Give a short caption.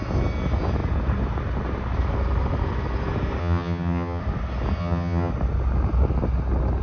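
Kobelco SK210LC excavator's 5.1-litre four-cylinder diesel running at a steady idle.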